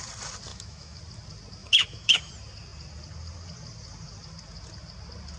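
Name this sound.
monkey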